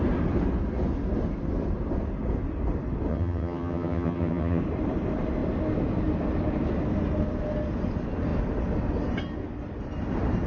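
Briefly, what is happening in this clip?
Freight train cars rolling past close by, a steady noise of steel wheels running on the rails.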